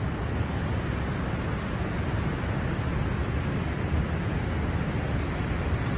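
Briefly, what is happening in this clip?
Steady rushing noise, even and unbroken, with no distinct calls, knocks or other events.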